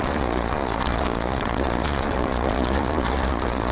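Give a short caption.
Wind rushing over an action camera's microphone, with tyre and road rumble, as a road bicycle coasts down a paved road, getting slightly louder as it picks up speed. Scattered sharp clicks and knocks come through over the rumble.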